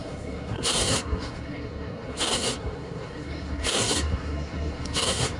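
A dog sneezing four times, about a second and a half apart. Near the end comes a short voiced sound that falls in pitch.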